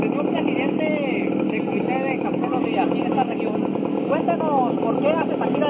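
Voices talking over a steady low rumble of background noise.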